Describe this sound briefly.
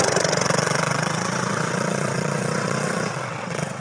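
Small three-wheeled ATV engines running and revving, the pitch rising and falling as the riders accelerate and slide on snow.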